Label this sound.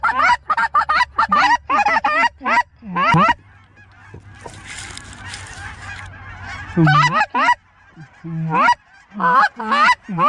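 goose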